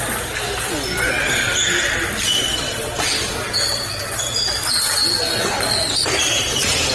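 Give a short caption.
Table tennis ball clicking off paddles and the table.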